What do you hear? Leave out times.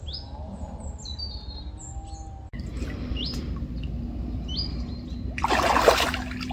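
Lake water splashing and sloshing in the shallows as a large carp is held and released by hand, in several spells of splashing. Small birds chirp throughout.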